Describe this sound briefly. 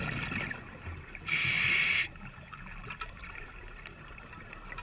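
Open-circuit scuba regulator breathing heard underwater.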